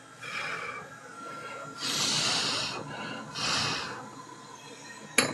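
A person breathing heavily close to the microphone, three breaths, the loudest about one and a half seconds in, with a faint nasal whistle before it. A single sharp click comes near the end.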